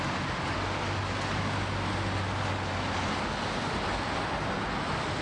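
A steady, loud wash of road-vehicle noise like passing traffic, with a low hum underneath; it cuts in and out abruptly like an added sound clip.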